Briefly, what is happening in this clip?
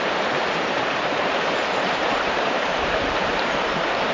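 River water rushing over and around rocks in fast, foaming rapids: a steady, full rushing noise.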